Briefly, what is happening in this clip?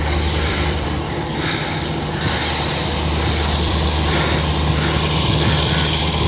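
WDG3A diesel-electric locomotive's ALCO 251 sixteen-cylinder engine running under load as it pulls the train out.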